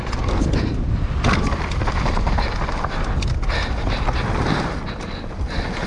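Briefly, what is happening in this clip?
Downhill mountain bike descending a dry dirt trail at speed: wind rumbling over the camera microphone, tyres crunching over dirt and stones, and the bike rattling with frequent knocks over bumps.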